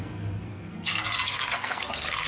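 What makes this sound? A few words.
frying egg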